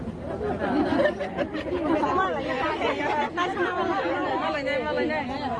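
Chatter: several people talking at once, voices overlapping.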